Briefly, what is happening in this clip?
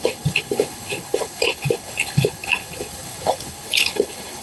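Close-miked chewing of rice and fried salted fish eaten by hand, a string of short mouth clicks.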